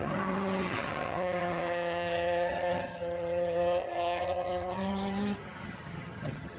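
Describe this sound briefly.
Drift cars sliding on a track: engines held at high revs with tyre squeal.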